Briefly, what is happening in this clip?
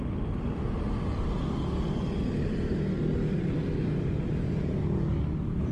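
Wind buffeting a rider's camera microphone on a moving bicycle, a steady low rumble with road hiss, mixed with motor traffic noise.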